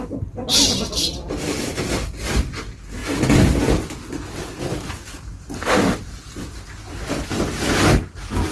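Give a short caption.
A cat right at the microphone: irregular rustling and breathy noises.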